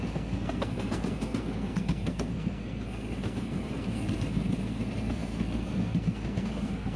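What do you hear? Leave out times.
Small park train running along its track, heard from an open passenger car: a steady low rumble with frequent short clicks.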